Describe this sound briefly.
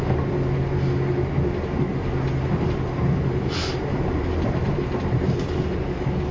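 Irish Rail passenger train running fast, heard from on board: a steady rumble of wheels on track, with a few sharp clicks.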